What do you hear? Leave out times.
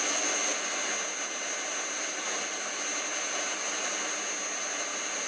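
Quadro Ytron ZC0 rotor-stator powder disperser and its flexible vane impeller recirculation pump running together: a loud, steady high-pitched machine whine over a low hum, while carbon black powder is drawn in and dispersed into motor oil.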